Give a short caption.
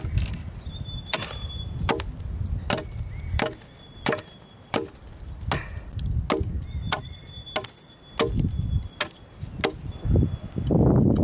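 Repeated chopping of a wooden tree trunk with a long-bladed knife.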